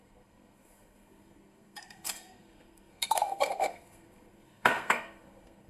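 A spoon clinking against a glass mixing bowl several times, starting about one and a half seconds in, with the loudest knock about four and a half seconds in.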